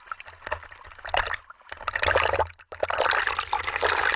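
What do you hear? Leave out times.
Water sloshing and gurgling around a camera held at or under the water's surface. It comes in several short clips with sudden cuts between them.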